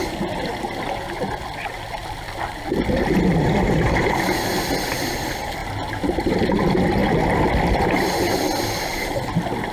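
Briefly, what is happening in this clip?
Scuba diver breathing through a regulator underwater: a short hiss on each inhale.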